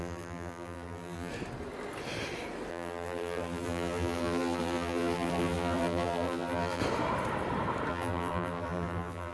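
Riding noise picked up by a bike-mounted phone's microphone: wind buffeting the microphone over tyre and road rumble, with small clicks and rattles. It swells through the middle and drops off suddenly at the very end.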